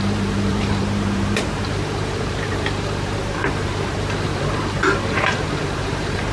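A plastic spaghetti spoon knocking against the sides of a stainless steel pot while stirring thick, hot jam: about five faint, sharp clicks at uneven intervals, the loudest a little past the middle, over a low steady hum.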